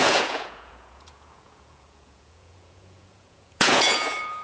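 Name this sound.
revolver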